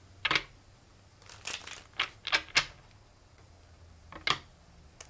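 A deck of tarot cards being shuffled by hand: about seven short, sharp riffles and snaps of the cards, separated by brief pauses.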